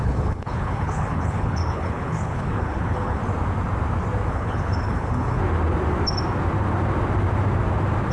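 Steady outdoor background noise with a low rumble, briefly dropping out about half a second in, and a few short, faint high chirps scattered through it.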